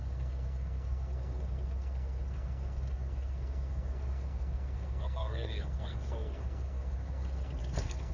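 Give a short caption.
Jeep Wrangler engine and road noise heard from inside the cabin while driving, a steady low drone.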